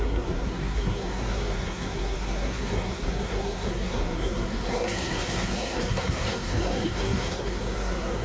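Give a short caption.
Vacuum cleaner motor running steadily, with a constant whine over an even rush of air.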